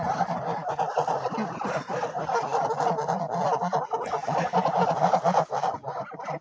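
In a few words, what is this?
goose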